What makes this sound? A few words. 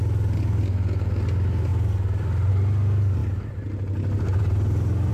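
UTV engine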